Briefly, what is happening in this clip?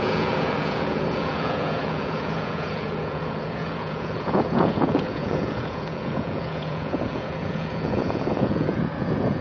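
Wind buffeting the microphone during a bicycle ride. A motor vehicle passes close by.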